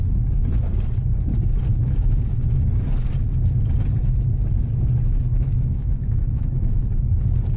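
A Maruti Suzuki Alto driving along a mountain road, heard as a loud, steady low rumble of road, wind and engine noise.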